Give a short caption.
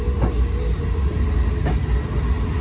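Steady low rumble of a slowly moving railway vehicle running along the track, with a couple of short clicks from the wheels.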